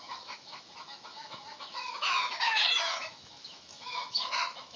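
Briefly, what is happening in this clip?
Chickens clucking: short calls repeating throughout.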